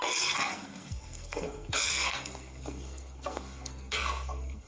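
A spoon scraping and stirring a thick, crumbly mixture of roasted flour, ghee, sugar and dry fruits in a metal kadai, in several separate strokes.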